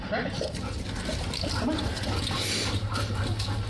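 Labrador retrievers making faint, brief whines and small noises while being petted, over a steady low hum.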